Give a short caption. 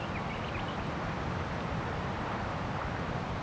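Outdoor lakeside ambience: a steady background rush with scattered short bird chirps and a faint, evenly pulsing high trill.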